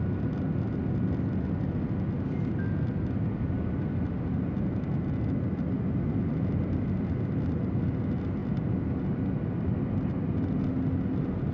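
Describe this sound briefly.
Airbus A320 cabin noise during the approach with flaps extended: a steady rush of engines and airflow with a faint, even hum and whine.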